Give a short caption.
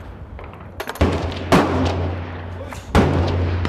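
Repeated gunshots.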